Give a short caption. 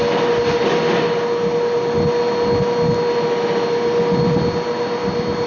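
Bissell upright vacuum cleaner running steadily with a high motor whine while sucking up clumps of fluff through its hose, with scattered soft knocks.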